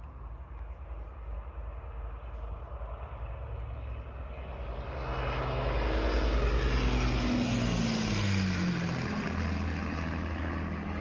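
Avro Lancaster bomber's four Rolls-Royce Merlin piston engines, a low multi-engine drone that grows louder as the aircraft flies low overhead. It peaks about six and a half to eight and a half seconds in, where the engine note drops in pitch as the plane passes, then eases off.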